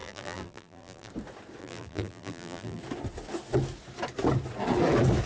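A large cardboard shipping box being shifted and tipped over: scattered knocks and scuffs of cardboard, a sharper knock a little before four seconds in, and a louder scraping rush about five seconds in.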